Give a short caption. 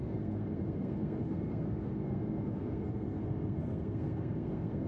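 Steady drone of an Airbus A330-300's jet engines and rushing air, heard inside the passenger cabin during the climb after takeoff, with a faint steady hum running through it.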